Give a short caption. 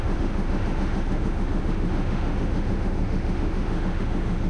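Canal boat's engine running steadily under way, with a constant rush of noise over it.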